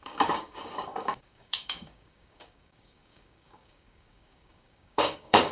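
Metal hand tools clinking and clattering as a socket wrench is picked up and worked on the motorcycle's footrest nut: a short clatter, two sharp clicks, then two louder knocks a moment apart near the end.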